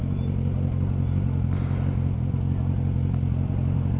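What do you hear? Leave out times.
Suzuki Bandit 1250 inline-four motorcycle engine with an aftermarket Carbox Racing exhaust, running steadily at low revs without revving, heard from the rider's seat.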